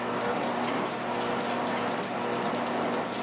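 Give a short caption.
Home treadmill running under a walker: a steady motor hum with belt noise and a few faint footfall thumps.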